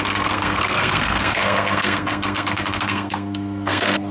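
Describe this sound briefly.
Prewar Lionel O-gauge electric toy train running, with a steady electrical hum and a mechanical buzzing whir full of clicks and rattles, as an operating dump car tips its bin and unloads its cargo on the remote-control track section.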